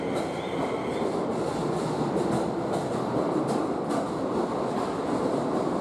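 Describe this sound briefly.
Keio 5000 series electric train rolling slowly past at close range: a steady rumble of wheels on rail with scattered clicks over the track. A thin, high-pitched wheel squeal comes and goes several times.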